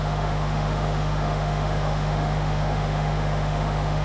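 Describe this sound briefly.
Kubota compact tractor's diesel engine running at a steady speed as its front loader lifts a pallet.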